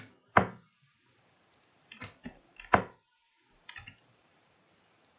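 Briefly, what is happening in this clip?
Computer keyboard keystrokes and mouse clicks, single sharp clicks spaced out with pauses, while a MAC address is typed field by field.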